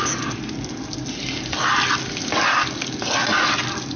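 A spatula stirring thick, creamy mushroom risotto in a frying pan, with a few scraping strokes in the second half, over the sizzle of the rice cooking in the pan.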